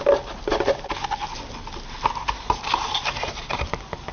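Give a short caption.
Card lining being pried and peeled by gloved hands out of an Omega watch box, where it is stuck down with adhesive: irregular scrapes, rustles and small clicks.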